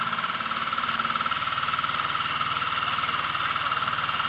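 Small boat's motor running steadily under way, with an even, fast pulsing.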